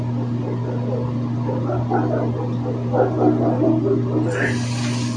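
A man's quiet, indistinct muttering over a steady low electrical hum, with a short breathy hiss about four and a half seconds in.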